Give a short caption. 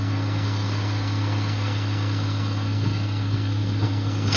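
JCB JS 235 HD tracked excavator's diesel engine running steadily, heard from inside the cab, with a hydraulic whine that shifts in pitch as the boom swings and the bucket works.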